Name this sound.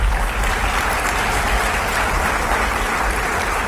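audience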